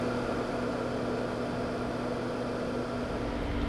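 Fume extractor fan running with a steady hum. About three seconds in the hum changes, with a deeper rumble and a new tone.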